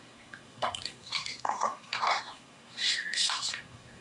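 Pages of a handmade fabric, lace and paper junk journal being turned and handled: a string of short rustles and soft scrapes, the longest near the end.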